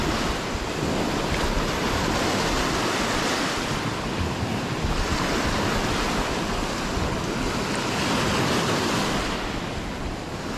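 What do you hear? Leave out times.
Waves breaking on a Lake Huron pebble shore.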